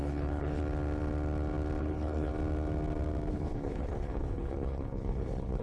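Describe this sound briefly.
Yamaha R15 V3's 155 cc single-cylinder engine running through a LeoVince GP Corsa carbon short exhaust while riding: the exhaust note climbs steadily under throttle and drops sharply at gear changes, several times over.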